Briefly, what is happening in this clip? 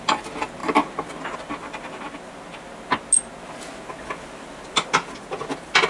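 Irregular short metal clicks, taps and scrapes as the rusty steel vise parts and base of a cut-off saw are handled and taken apart by hand, with tools set down on the bench.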